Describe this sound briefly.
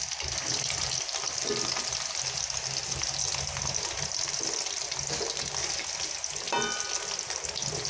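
Eggplant pieces sizzling as they fry in hot oil in a metal wok.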